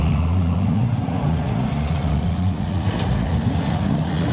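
Several demolition-derby cars' six-cylinder engines running and revving together, their pitch rising and falling.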